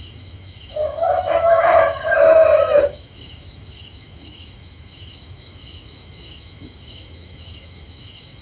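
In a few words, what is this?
rooster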